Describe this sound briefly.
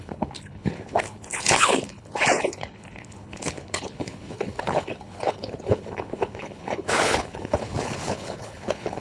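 Close-miked shells of whole prawns crackling and snapping as they are twisted apart and peeled by hand, in a run of crunchy bursts, several of them louder.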